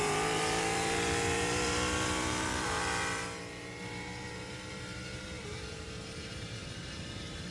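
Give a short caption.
Car engine at full throttle in a roll race, heard from inside the cabin. The pitch climbs steadily.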